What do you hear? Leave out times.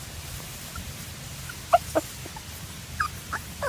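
Three-week-old black Labrador Retriever puppies whimpering and squeaking: many short, high-pitched cries in quick succession.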